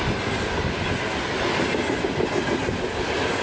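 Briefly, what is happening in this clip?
Loaded freight train of covered hopper wagons rolling past at close range: a steady rumble with a fast, continuous clatter of wheels clicking over the rail joints.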